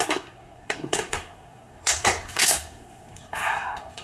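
A person drinking from a plastic water bottle: a run of sharp clicking gulps and crackles in small bunches, loudest about two seconds in, then a short breathy rush near the end.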